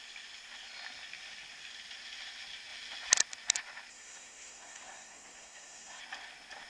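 Mountain bike rolling along a path, a steady hiss of riding noise, with a quick cluster of sharp rattling knocks about three and a half seconds in.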